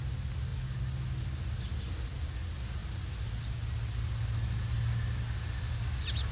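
Low, steady rumble of a 1927 Baldwin 2-8-0 Consolidation steam locomotive working toward the listener from a distance, with a brief high chirp about six seconds in.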